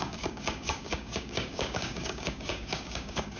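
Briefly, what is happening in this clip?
A deck of tarot cards shuffled by hand. A few scattered card clicks.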